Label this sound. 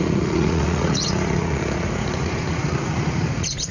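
lovebird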